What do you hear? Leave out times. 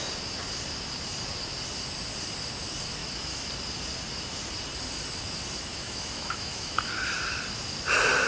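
Crickets and other night insects chirring steadily in a high, continuous trill.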